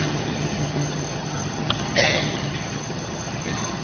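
Crickets chirping in a faint, steady, high trill, with a brief soft noise about two seconds in.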